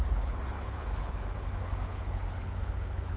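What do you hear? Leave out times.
Electric passenger train with a CFR class EA electric locomotive running steadily: a low rumble with a constant hum over it.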